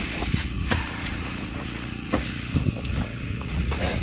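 A few faint, sharp knocks of footsteps on newly built wooden step boards as someone steps onto them to test that they hold.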